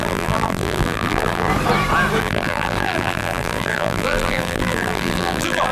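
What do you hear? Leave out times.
A football being kicked on a dirt pitch: a handful of sharp thuds.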